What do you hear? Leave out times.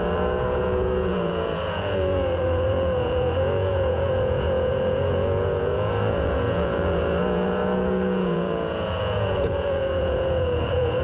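Super sprint race car's engine running hard, heard up close from the car itself.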